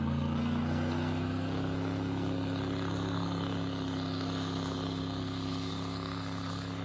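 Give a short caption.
Ford F-150's 4.6-litre V8 held at high revs in a one-wheel burnout: with an open differential, only the right rear tyre spins. The engine note is steady.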